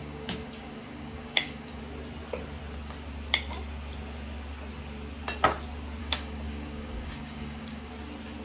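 Forks and spoons clinking against plates and bowls: about eight short, sharp clinks at irregular intervals, over a steady low hum.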